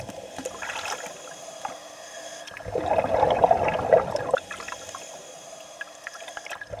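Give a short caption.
Scuba diver breathing underwater through a regulator.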